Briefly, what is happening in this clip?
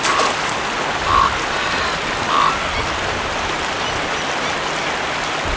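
Shallow stream water running steadily over rocks.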